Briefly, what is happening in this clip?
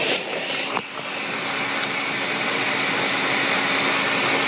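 Countertop blender running at a steady speed.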